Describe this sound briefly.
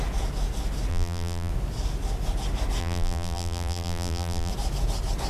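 Soft ebony pencil shading on drawing paper.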